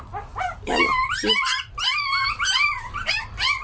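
Young foster puppies crying: a rapid run of short, high-pitched squeals and whimpers, several a second, starting about a second in. These are the hungry cries of pups at feeding time.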